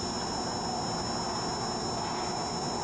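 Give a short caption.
MARTA rapid-transit train approaching along the track toward the platform.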